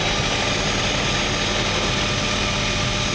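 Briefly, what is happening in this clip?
Helicopter's turbine and rotor running steadily in cruise flight, heard from inside the open doors-off cabin.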